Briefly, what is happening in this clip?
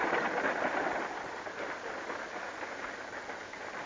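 Horse-drawn buckboard wagon starting off and pulling away.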